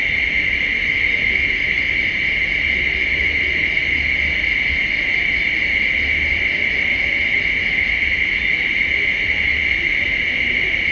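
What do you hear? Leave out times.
Night insect chorus of crickets trilling steadily and unbroken.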